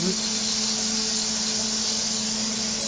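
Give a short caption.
Giant hamburger patty topped with shredded cheese sizzling on an electric griddle.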